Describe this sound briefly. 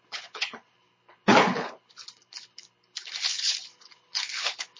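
Plastic shrink wrap and a foil card-pack wrapper being torn and crinkled by hand as a sealed trading-card box is opened.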